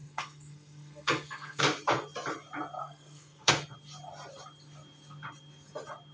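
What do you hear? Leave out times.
Wooden spatula knocking and scraping against a pan while stirring a vegetable stir-fry: a few sharp knocks.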